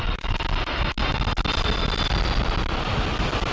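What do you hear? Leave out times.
Four-engine jet noise from a Boeing 747-400 freighter: a continuous loud rumble.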